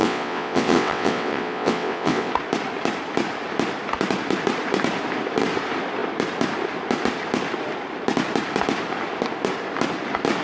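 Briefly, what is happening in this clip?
Aerial fireworks display firing a near-continuous barrage.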